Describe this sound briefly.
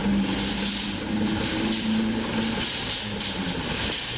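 Dump truck's diesel engine running.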